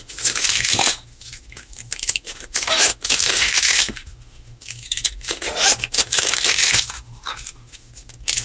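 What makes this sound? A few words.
card pack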